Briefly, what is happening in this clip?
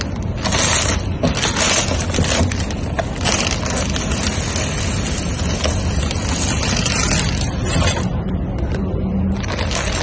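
Plastic courier mailer bag being cut with scissors and torn open.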